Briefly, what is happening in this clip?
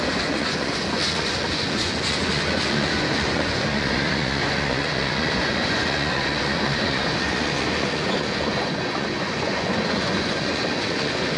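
Freight cars of a long mixed freight train, including tank cars and boxcars, rolling past close by: a steady, loud rumble and clatter of steel wheels on the rails.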